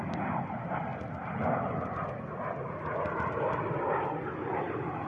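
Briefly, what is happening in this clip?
A military aircraft flying overhead, its engine a continuous drone.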